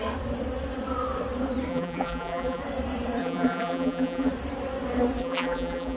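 Honeybees buzzing on a brood frame held out of the hive: a faint, steady hum.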